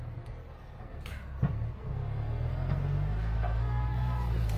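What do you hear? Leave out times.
Farm tractor's diesel engine running steadily under load as it pushes through brush.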